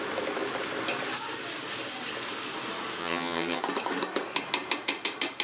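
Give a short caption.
Countertop blender motor puréeing chopped peppers and liquid.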